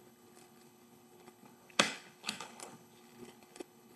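Handling of a paracord shotgun sling with metal sling swivels: one sharp click about two seconds in, then two softer clacks, over a faint steady hum.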